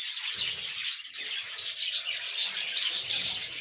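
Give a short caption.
A flock of budgerigars chattering and chirping without a break, a dense high warble.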